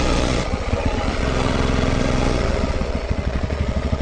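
Honda CRF300 Rally's single-cylinder engine heard from the rider's seat as the bike slows. The rush of wind falls away about half a second in and the engine settles into an even, pulsing low-speed beat, its note shifting a little past the middle.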